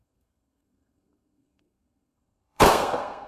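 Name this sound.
rifle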